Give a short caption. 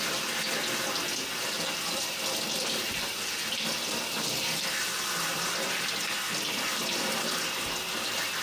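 Water running from a hose on a kitchen faucet, spraying over hair and splashing into a stainless steel sink as shampoo is rinsed out, a steady rush with small spatters.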